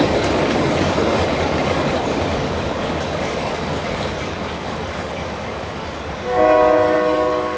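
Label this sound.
train horn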